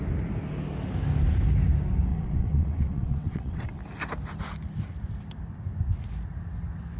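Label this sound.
footsteps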